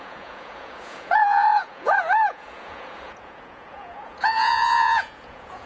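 A person imitating a gull's call to draw the gulls in: three loud, honking calls, a short one about a second in, a wavering one just after, and a longer held one near the end.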